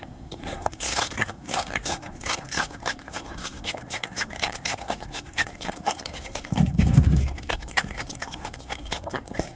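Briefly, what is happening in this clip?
Close-up eating sounds of someone biting and chewing crispy fried chicken skin, a dense run of irregular crackly crunches.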